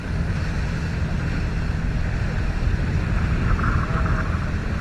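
Motorized bangka outrigger boat under way: its engine runs with a steady low drone under a constant rush of water spray and wind against the microphone.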